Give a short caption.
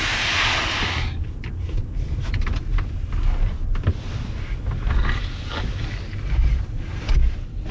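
A slide-out camper bed being pulled out and laid flat.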